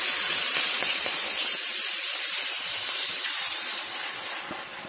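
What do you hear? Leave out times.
Water pouring onto a still-hot aluminium casting in a cast-iron pan: a loud hiss and sizzle as the water flashes to steam.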